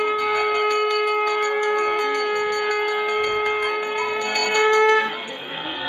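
Conch shell (shankha) blown in one long steady note lasting about five seconds, then cutting off, leaving the murmur of the gathered people.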